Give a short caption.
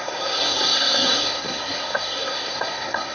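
Scuba diver breathing through a regulator underwater.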